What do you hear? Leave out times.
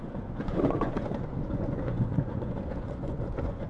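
Longboard wheels rolling over paving slabs, a steady rumble with scattered clicks as the wheels cross the joints while the rider pushes along.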